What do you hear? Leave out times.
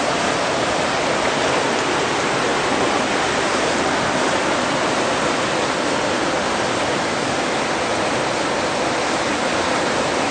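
Floodwater running fast across a street: a steady rush of moving water.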